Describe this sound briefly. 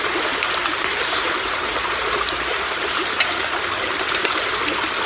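Spoons clicking against metal camp bowls as people eat, over a steady rushing background.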